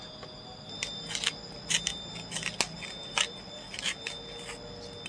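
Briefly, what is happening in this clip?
Raw cassava being grated on a metal hand grater over a stainless-steel tray.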